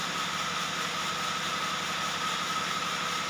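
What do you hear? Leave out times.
Belt-driven band saw running steadily and ripping a wooden plank, a continuous machine noise with a steady high whine.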